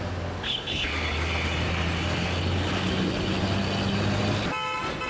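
Street traffic with a vehicle engine running steadily and two short vehicle-horn honks, one about half a second in and one about five seconds in.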